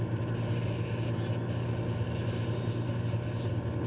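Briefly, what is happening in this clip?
Steady drone of a towing boat's inboard engine running at constant wakesurf speed, with the rush of the churning wake water under it.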